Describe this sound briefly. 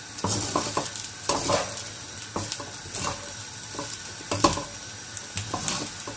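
Wooden spatula stirring and tossing cooked rice in a non-stick wok, with irregular scrapes and taps against the pan over a steady frying sizzle.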